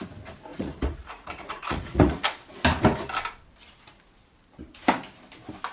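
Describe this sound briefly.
Small hard objects clattering and clinking as they are handled and rummaged through, like dishes and utensils knocking together.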